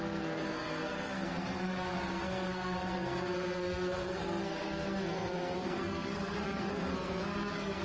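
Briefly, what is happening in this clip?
DJI Flame Wheel F550 hexacopter's six motors and propellers whining in flight, their pitches wavering and beating against one another with a thin high whine above.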